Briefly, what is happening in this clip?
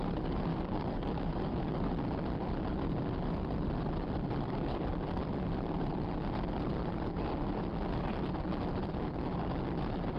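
MBTA Red Line subway train running through a tunnel, heard from inside the car: a loud, steady running noise.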